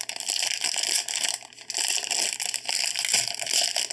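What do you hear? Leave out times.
A few light taps of cards being handled.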